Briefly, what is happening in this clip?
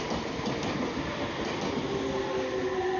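Red Meitetsu electric trains passing each other at a station, with wheels clacking rapidly over rail joints. One train's motor whine rises as it accelerates away, and later another's whine falls as it brakes.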